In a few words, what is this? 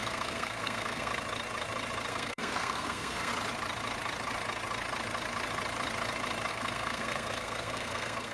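engine sound effect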